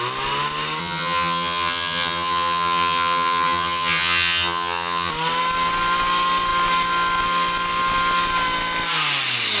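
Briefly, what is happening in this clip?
Kawasaki TG20 brush cutter's small 20cc two-stroke engine, pull-started and revved up to a steady high speed.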